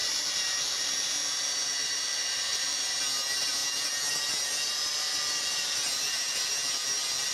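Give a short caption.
Angle grinder cutting steel in one long run.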